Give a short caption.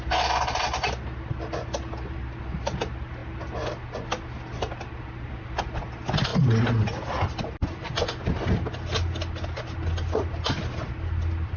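Scattered light clicks and taps from handling tools and saxophone parts on a repair bench.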